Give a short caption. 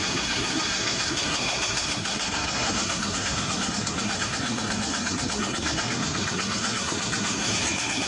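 Diesel engine of a Komatsu hydraulic excavator running steadily at work.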